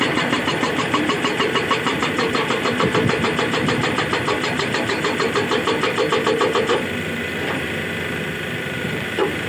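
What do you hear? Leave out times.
SHS 81 hydraulic rock breaker on an excavator hammering rock with rapid, evenly repeated blows over the carrier's engine.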